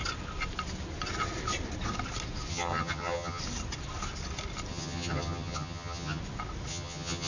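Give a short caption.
Small brass parts of a miniature windlass clicking and scraping against each other and the bench as they are fitted together by hand, with faint scattered ticks and taps throughout.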